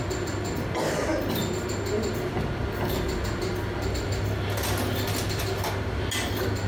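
Metal parts of an inline diesel injection pump knocking and scraping as a round housing is fitted onto the pump body by hand: a sharp clack about half a second in, with a few more scattered knocks, over a steady low hum.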